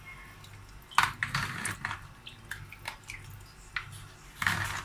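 Soft wet squishing of a spoon and fingers working garlic-and-vinegar marinade into a butterflied milkfish in a plastic tray, with a few light spoon clicks, the sharpest about a second in, and a brief wet scrape near the end. A faint steady hum underneath.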